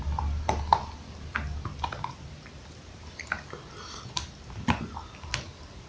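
A dog gnawing and chewing on a bone: quiet, irregular clicks and crunches of teeth on bone, a few sharper ones standing out.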